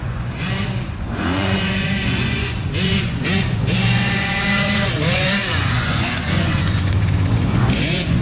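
Small dirt bike engine revving up and down over and over as it approaches, its pitch climbing and dropping with the throttle and gear changes and growing louder, over a steady low drone.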